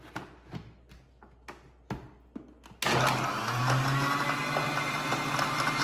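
Countertop blender's motor starting suddenly about halfway through and running steadily, chopping watermelon chunks into pulp. Before it starts there are a few light knocks and clicks as the plastic jar and lid are handled.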